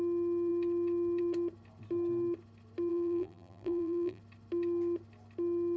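Exchange tone from a mechanical telephone exchange tone generator. A steady low tone runs, stops about one and a half seconds in, then comes back as a busy-tone cadence: the same tone switched on and off about once a second, five times. A faint steady motor hum runs underneath, with a switch click as the tone changes.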